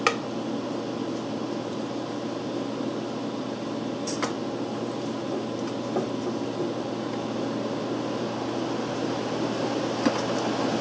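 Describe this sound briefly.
Sharp metal clicks and light taps from hand work on the ignition plate of an antique Briggs & Stratton PB engine.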